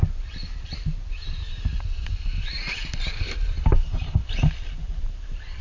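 Traxxas Maxx RC monster truck's electric motor whining, rising and falling in pitch several times as the throttle is worked, with a few sharp thumps, the strongest about four seconds in.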